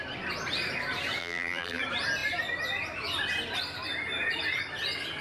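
Caged white-rumped shamas (murai batu) singing over one another: a dense, unbroken tangle of quick whistles, trills and chirps from several birds at once.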